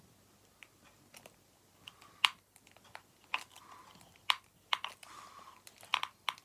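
Plastic correction tape roller pushed and pressed across a paper card: irregular sharp clicks and short scratchy rubs from the roller's mechanism and tape tip, sparse at first and coming more often and louder about two seconds in.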